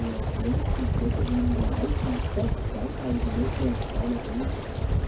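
Water rushing in a tour boat's wake with a steady low rumble, under indistinct voices of people talking.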